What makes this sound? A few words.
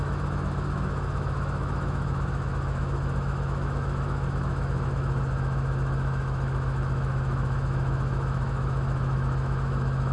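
airboat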